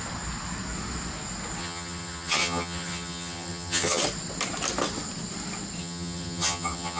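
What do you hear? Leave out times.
Sharp clicks and light knocks of hands working electrical cable, a wall-mounted electrical box and hand tools. They come singly and in a short cluster.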